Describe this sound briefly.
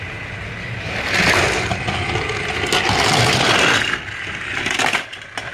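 Battery-powered Trackmaster toy train motor humming steadily on plastic track.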